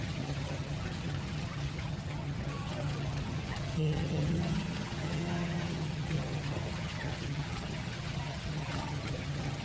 neoscenes: band medley near fountain
Prescott, AZ, USA